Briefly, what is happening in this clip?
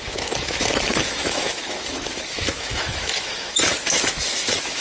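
Bicycle rattling and clattering over a rutted dirt road, with irregular knocks and rattles coming in clusters.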